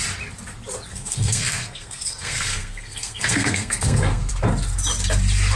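Quail in a pen: scattered soft rustling and a few short high calls, with a low rumble coming in about four seconds in.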